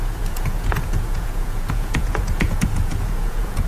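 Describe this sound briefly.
Typing on a computer keyboard.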